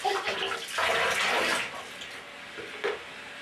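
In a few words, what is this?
bathwater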